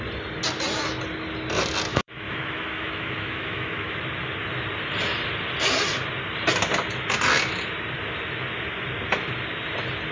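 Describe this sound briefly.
Plastic zip ties being pulled tight to fasten a metal mesh grille to a plastic bumper, heard as a few short ratcheting rasps and handling rattles over a steady low hum.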